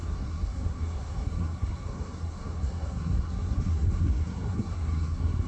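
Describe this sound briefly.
A steady low rumble that swells and eases a little, with a faint thin hum above it.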